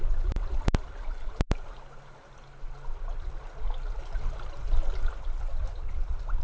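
River water flowing steadily, with a heavy low rumble underneath and a few sharp clicks and brief dropouts in the feed.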